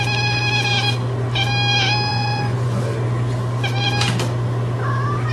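Domestic cat meowing in long, drawn-out, steady-pitched calls: two of about a second each, a shorter one, then a brief rising one near the end. A steady low hum runs underneath.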